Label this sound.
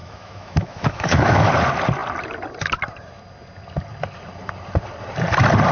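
water sloshing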